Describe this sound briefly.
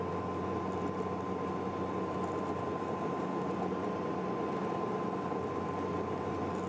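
Saab 340B turboprop airliner heard inside the passenger cabin in flight: a steady drone from its General Electric CT7 turboprop engines and propellers, with a low hum and a steady high-pitched tone that hold unchanged throughout.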